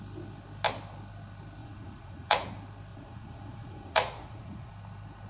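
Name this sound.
knock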